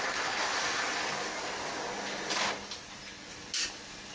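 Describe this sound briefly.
Model railway train running over the layout's track.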